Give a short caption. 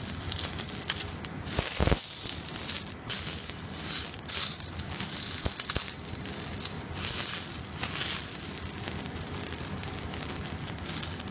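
Beef fillet searing in a hot cast-iron frying pan: a steady sizzle with fat crackling and spitting, and sharp clicks of metal tongs against the pan as the meat is turned onto its sides.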